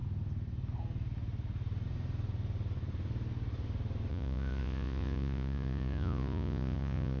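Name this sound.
motorcycle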